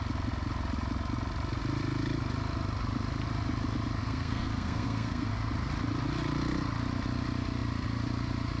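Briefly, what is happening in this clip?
Enduro motorcycle engine running continuously as the bike is ridden off-road, its note shifting now and then.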